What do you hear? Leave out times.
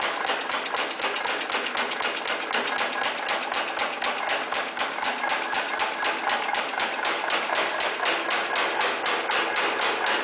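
Silicon STA high-speed punching press stamping teeth into a steel band saw blade strip.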